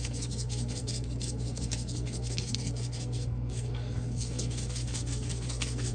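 Weber roasted garlic and herb seasoning shaken from its shaker jar over raw chicken breasts: rapid shakes, several a second, with a short pause about three and a half seconds in. A steady low hum runs underneath.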